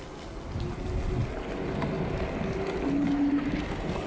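Zero 10X dual-motor electric scooter climbing a steep asphalt lane: low rumble of tyres on the road and wind across the microphone, growing louder as it goes, with a short steady hum about three seconds in. It is running in eco mode, so it climbs without full power.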